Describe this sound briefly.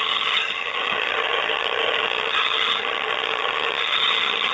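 Electric motor of a branch chipper running steadily, driving its circular saw blade through branches.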